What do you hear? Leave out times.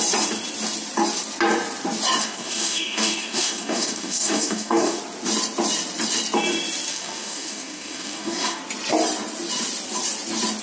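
Wooden spatula stirring and scraping bitter gourd pieces and masala around a non-stick kadai. The mixture sizzles steadily as it fries, with irregular knocks of the spatula against the pan.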